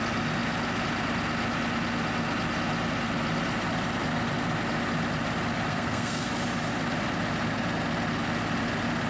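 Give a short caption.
Heavy diesel engines of large farm machinery running steadily at close range.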